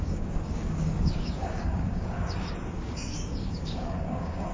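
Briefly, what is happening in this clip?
Outdoor ambient noise with a low steady rumble and scattered short, high bird chirps.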